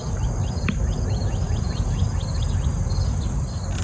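Steady high-pitched chorus of crickets, with a single sharp click a little over half a second in.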